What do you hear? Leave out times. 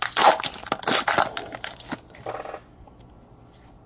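Stiff baseball trading cards being slid and flipped against one another.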